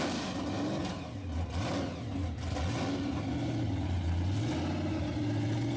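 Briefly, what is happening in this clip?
A gasser drag car's 392-cubic-inch V8 running loud.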